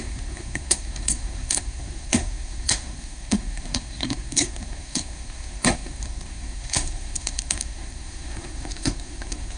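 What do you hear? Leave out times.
Small, sharp clicks, taps and scratches of a precision screwdriver, small metal brackets and a plastic spudger working on the screws and flex-cable connectors inside an iPhone 12.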